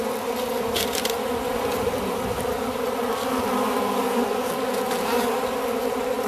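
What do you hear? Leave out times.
Many honeybees buzzing around a tray of wax cappings, a steady drone of wingbeats.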